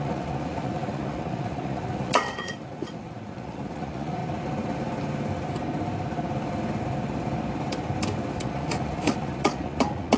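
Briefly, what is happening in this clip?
Hammer blows on a steel drift set through a motorcycle wheel hub, driving a wheel bearing: sharp metal-on-metal strikes that come in several quick runs with pauses between them.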